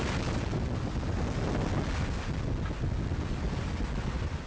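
Strong typhoon wind gusting across the microphone: a loud, low rumble of buffeting that swells and eases unevenly.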